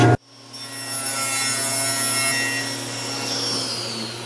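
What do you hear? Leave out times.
SawStop table saw running while plywood is ripped into strips.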